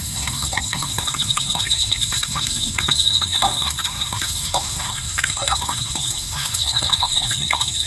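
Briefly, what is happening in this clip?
Water jet from a small 5 V solar fountain pump splashing and trickling back onto a pond surface in a steady patter of drops.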